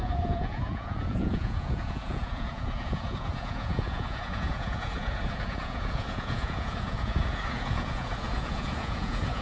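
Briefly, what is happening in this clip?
Union Pacific steam locomotives, including 4-8-4 No. 844, running past under steam, a loud steady rush of exhaust and running gear.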